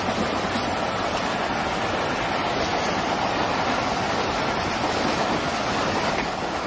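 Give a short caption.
Diesel locomotive of a Pakistan Railways express passenger train sounding its horn in two blasts.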